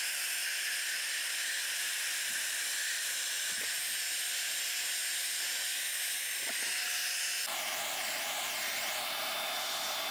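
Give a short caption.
A handheld heat gun blowing steadily, a loud even rush of air with a faint thin whine, aimed at the white plastic base of a fan.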